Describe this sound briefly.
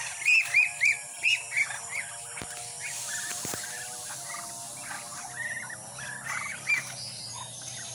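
Birds chirping and calling over a steady low hum, with a few short crackles now and then.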